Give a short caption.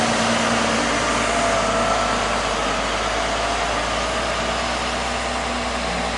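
Caterpillar motor grader's diesel engine running steadily under work as the grader spreads and levels gravel road base.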